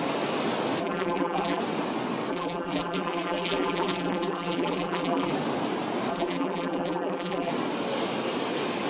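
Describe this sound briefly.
Surf washing onto the shore, a steady rushing noise with no breaks.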